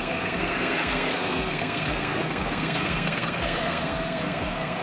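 Steady street and traffic noise with a low rumble underneath.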